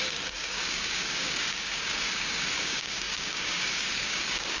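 N scale coal hopper cars rolling past close by, their wheels on the track making a steady rattling hiss, with a few faint clicks.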